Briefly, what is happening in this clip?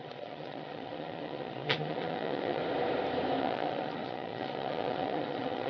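Inside a highway coach: the diesel engine idles.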